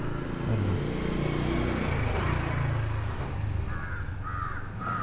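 Crows cawing in a run of short calls, about two a second, starting about two-thirds of the way in, over a low steady rumble.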